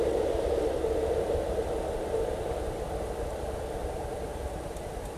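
A passing vehicle's steady rumble with a held hum, slowly fading away as it recedes.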